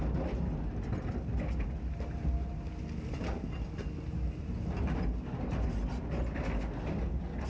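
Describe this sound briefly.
Caterpillar 320D hydraulic excavator's six-cylinder diesel engine running under load while digging, with frequent clanks and knocks of the steel bucket against rock and soil.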